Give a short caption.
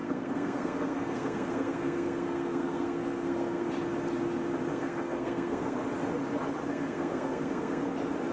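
Nagoya Municipal Subway 3000-series electric train running at a steady speed, heard from inside the front of the car: an even running noise with a steady two-note hum.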